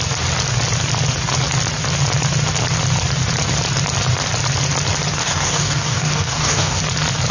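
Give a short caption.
A steady, even hiss like rain falling on a surface, with a low hum beneath it; it neither changes nor pauses.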